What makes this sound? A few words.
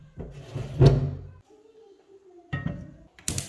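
water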